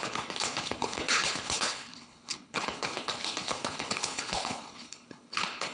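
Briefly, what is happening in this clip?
A tarot deck being shuffled by hand.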